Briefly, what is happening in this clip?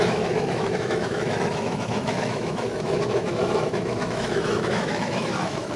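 Small handheld butane torch burning with a steady hiss, its flame played over wet acrylic pour paint to heat the surface and bring up cells.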